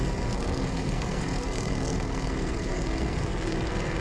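BMW E92 M3's S65 V8 with a full titanium exhaust, valve open, cruising at a steady highway speed. A loud, even drone that holds one pitch, heard from inside the cabin.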